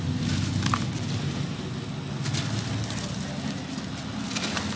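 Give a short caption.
Dry sand-cement chunks crumbled and crushed by hand in a basin: gritty crunching and crackling, with powder and grit pouring down and a few sharper cracks here and there.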